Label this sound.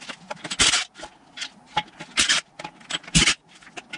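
hand tools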